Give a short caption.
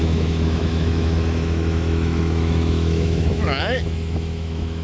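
Small Mercury outboard motor driving a jon boat at speed, a steady engine drone with water rushing past the hull.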